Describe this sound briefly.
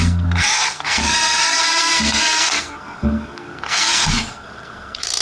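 Small electric gear motors of a toy RC excavator whining in start-stop bursts as the boom and bucket move.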